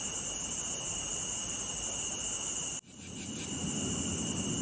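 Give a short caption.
Insect chorus of crickets and cicadas: a steady, shrill trill at two pitches over a low rumble.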